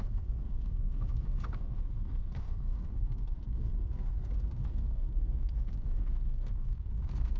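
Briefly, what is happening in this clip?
Four-wheel-drive vehicle driving over rough ground: a steady low rumble of engine and tyres, with scattered knocks and rattles.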